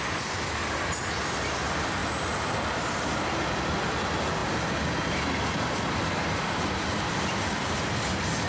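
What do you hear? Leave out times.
Freight train of refrigerated boxcars and double-stack container well cars passing close by, a steady loud rumble and rattle of steel wheels on rail.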